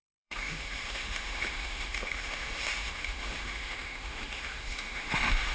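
Silent for the first half second, then faint water sloshing and gurgling against a kayak hull as it is paddled, with low wind rumble on the action-camera microphone. A sharp knock about five seconds in is the loudest sound.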